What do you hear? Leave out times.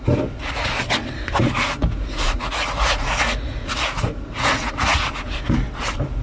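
Stiff brush dabbing and scrubbing glue-soaked toilet paper to raise a wave texture.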